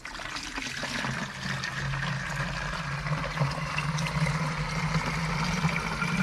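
Spring water poured from a plastic bucket into the narrow mouth of a plastic jug: a steady splashing trickle whose pitch rises slightly as the jug fills.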